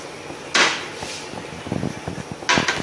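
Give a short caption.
Stainless-steel plate resting as a lid on a pot of boiling potatoes, clinking against the pot's rim.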